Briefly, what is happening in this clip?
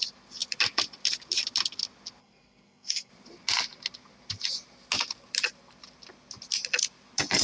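Small screwdriver tightening the heatsink screws on a laptop's CPU/GPU cooler: a run of light, irregular metallic clicks and ticks as the bit seats and turns in the screw heads and the hands shift on the chassis.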